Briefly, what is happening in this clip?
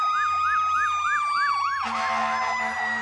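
Several fire truck sirens sounding together as the engines pass.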